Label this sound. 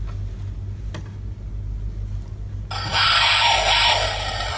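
toy lion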